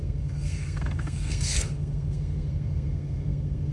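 Steady low hum of an idling truck heard inside the cab, with a brief rubbing, scraping noise from about half a second to two seconds in.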